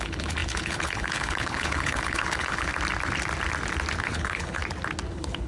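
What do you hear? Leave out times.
Audience applauding.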